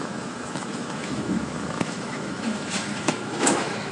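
Domestic cat purring quietly close to the microphone, with a single soft click about halfway through and a brief rustle near the end.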